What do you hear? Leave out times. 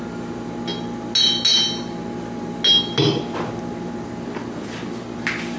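Glass decanter stopper clinking against glass.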